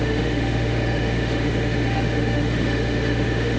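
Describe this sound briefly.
Kubota U25 mini excavator's diesel engine idling steadily.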